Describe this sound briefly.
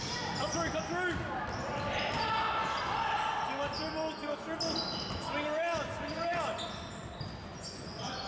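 Basketball being dribbled and bounced on a wooden gym floor during play, with repeated knocks echoing in a large hall. Players' and spectators' voices call out over it.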